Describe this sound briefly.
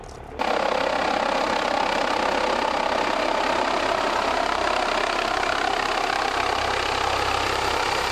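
MD 902 Explorer medical helicopter approaching and landing: turbine whine and rotor noise.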